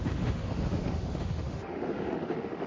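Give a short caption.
Helicopter in flight: steady rotor beat and engine noise, loud and close. The sound changes abruptly a few times where the footage is cut.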